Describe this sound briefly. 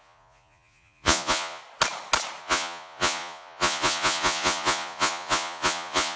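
FN Five-seveN pistol firing 5.7×28 mm rounds.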